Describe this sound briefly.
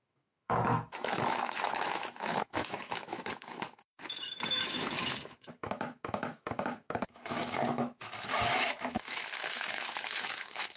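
Snack packaging crinkling and crackling as it is handled and torn open, with clicks and taps as snacks are set out on a platter. It comes in several bursts separated by short pauses.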